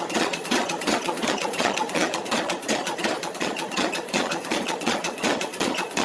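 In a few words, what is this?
forging hammer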